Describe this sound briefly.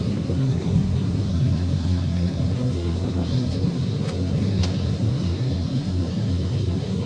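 Twin engines of a Yamaha 242 Limited jet boat idling in gear, a steady low drone, with a rushing noise of wind and water over it as the boat manoeuvres at idle speed.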